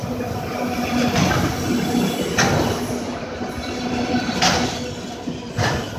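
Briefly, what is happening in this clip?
Autorack cars of a freight train rolling past close by: a steady rumble of steel wheels on rail, with a few sharp clanks.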